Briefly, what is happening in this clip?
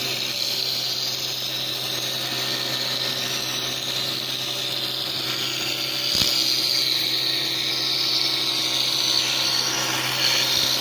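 Automatic round wood stick machine running.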